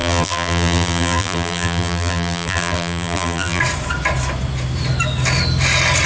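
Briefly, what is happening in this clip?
Hand tools and loose metal parts clinking and knocking against a Honda GX160 engine as its valve cover is pried off: scattered sharp metallic taps and clanks, a few louder knocks among them.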